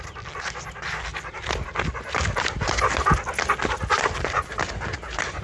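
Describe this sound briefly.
Black Labrador panting.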